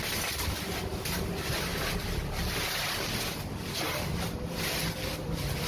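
Packaging being handled during an unboxing: about six irregular rustling swishes over a steady low hum.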